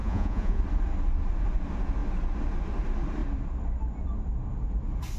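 Steady low rumble of a Solaris Urbino 18 IV electric articulated bus in motion, heard from inside the cabin: tyre, road and body noise with no engine note. A faint high whine comes in after about four seconds, and a short sharp noise burst sounds near the end.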